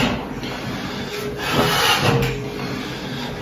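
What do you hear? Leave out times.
Rubbing and rustling of clothing and body against a padded treatment table as a patient is pressed and shifted during a manual back manipulation.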